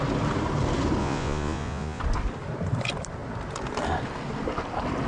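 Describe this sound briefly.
Sea water sloshing around a small boat.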